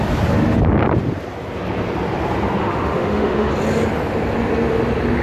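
A brief loud rustle and bump about half a second in as someone climbs out of a car with the phone, then a steady low hum with wind on the microphone.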